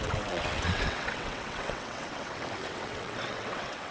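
Steady outdoor wash of wind and sea, with low gusts of wind buffeting the microphone in the first second.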